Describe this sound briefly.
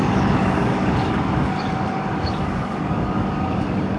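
Diesel locomotives of an approaching loaded coal train running, a steady engine drone with a low hum.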